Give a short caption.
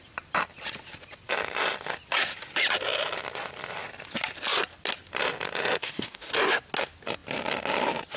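A knife blade scraping and sawing through a thin clear plastic soda bottle, the plastic crackling and clicking.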